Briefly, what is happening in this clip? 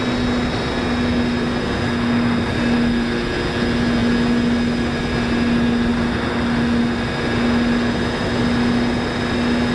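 Motor and propeller of an FPV model aircraft, picked up by its onboard camera, running steadily at cruise over a wash of rushing air; a pulsing low hum and a thin high whine hold steady throughout.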